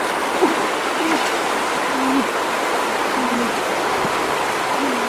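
Shallow stream running steadily over rocks, with a brief splash of hands in the water about two-thirds of the way in.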